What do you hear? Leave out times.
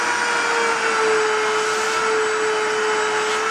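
Shop-vac running steadily: a continuous motor whine over rushing air, its pitch wavering slightly now and then.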